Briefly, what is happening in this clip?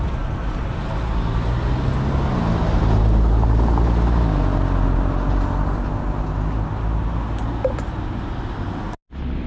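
Large farm tractor diesel engines.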